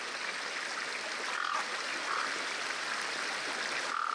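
Steady rush of river water pouring over a low weir, with three short animal calls over it, about one and a half, two and a quarter, and four seconds in.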